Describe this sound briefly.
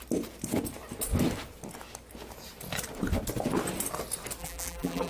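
Pug puppy making dog noises as it scuffles with a plastic wiffle ball.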